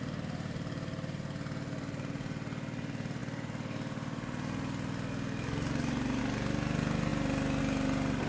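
A small engine running steadily, growing a little louder about halfway through.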